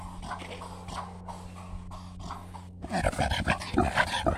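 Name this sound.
pig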